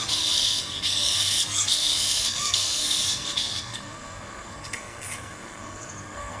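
A group of roosting bats chattering: dense high-pitched squeaking that stops abruptly about halfway through, leaving a few scattered short squeaks.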